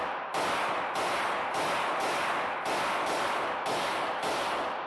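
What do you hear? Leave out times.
Beretta 92FS 9mm pistol firing at an indoor range: a single shot that rings on in the room's echo.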